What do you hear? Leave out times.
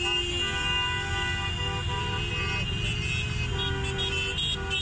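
Car horns honking over and over from a convoy of cars and motorbikes, several horns sounding at once and overlapping, over the running of engines and traffic.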